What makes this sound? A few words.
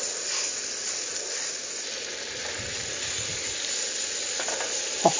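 steak sizzling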